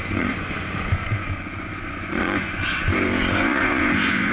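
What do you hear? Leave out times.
Honda CRF250R's single-cylinder four-stroke engine heard from the rider's helmet while lapping a motocross track, revving up and falling back again and again through the gears and corners. A few sharp knocks come through as the bike hits bumps and jumps.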